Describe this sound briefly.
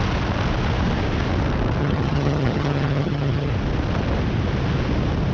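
Steady rush of wind buffeting the microphone of a cruiser motorcycle at road speed, with its engine and tyre noise underneath.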